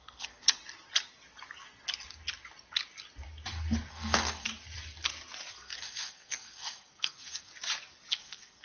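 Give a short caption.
Close-miked chewing of salt-grilled king prawns: irregular crisp, wet clicks and crunches of mouth and teeth working.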